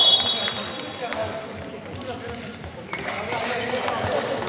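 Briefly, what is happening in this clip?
Futsal ball being kicked and bouncing on a wooden sports-hall floor during play, with sharp knocks scattered through, mixed with players' voices calling out.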